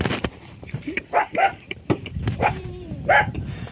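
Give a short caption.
Cheetahs chirping.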